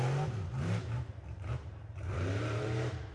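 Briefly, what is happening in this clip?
Rock racing buggy's engine running steadily.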